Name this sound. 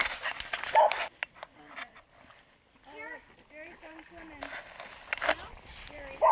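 dog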